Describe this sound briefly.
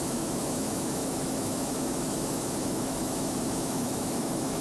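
Gravity-feed spray gun hissing steadily as it sprays hard satin lacquer onto an oak drum shell.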